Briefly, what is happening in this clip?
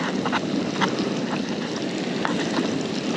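Walleye fillets frying in oil in a pan, a steady sizzle.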